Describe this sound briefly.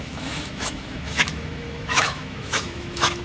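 A dog playing tug-of-war with a rubber chew toy.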